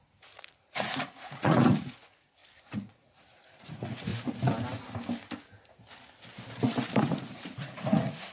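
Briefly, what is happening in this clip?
Dry leaves and straw rustling and crunching in several bursts.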